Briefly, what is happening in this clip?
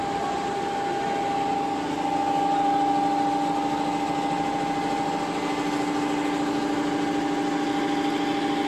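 Multi-head computerized embroidery machine running at speed, its needle bars stitching and perforating a quilted foam panel: a steady mechanical hum over rapid needle strokes.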